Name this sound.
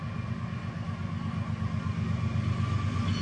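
freight train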